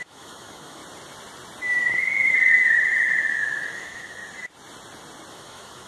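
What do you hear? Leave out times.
Tinamou whistling.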